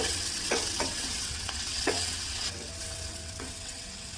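Sliced onions sizzling in oil and butter in a stainless steel saucepan as they are stir-fried until soft, with a spatula scraping and knocking against the pan several times in the first two seconds. The sizzle eases a little after about two and a half seconds.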